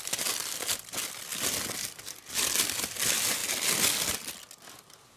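Thin plastic bag crinkling and rustling as a camera lens is worked out of it by hand. The crinkling is loudest for the first four seconds or so, then dies away.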